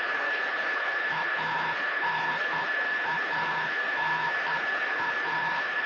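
Radio static on an open voice channel: a steady hiss with a continuous high whistle, joined about a second in by an irregular on-off beeping tone.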